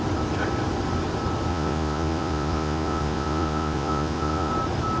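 Steady rush of airflow and engine noise in an Airbus A330neo cockpit on final approach. About two seconds in, a high beep begins repeating in alternating short and long dashes: the ILS middle marker beacon tone, signalling that the aircraft is passing the middle marker close to the runway threshold.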